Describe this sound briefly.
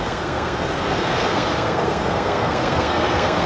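Airbus A321-231's IAE V2500 turbofan engines running as the airliner rolls down the runway after touchdown.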